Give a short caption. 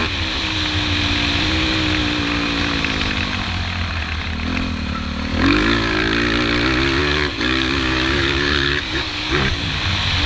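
Sport quad's engine revving up and dropping back again and again as the rider accelerates, shifts and backs off on a dirt track, with steady wind and riding noise on the on-board microphone.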